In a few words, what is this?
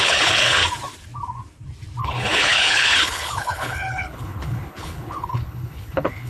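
electric drill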